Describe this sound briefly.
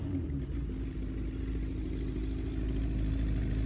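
Kawasaki ZRX motorcycle's inline-four engine idling steadily.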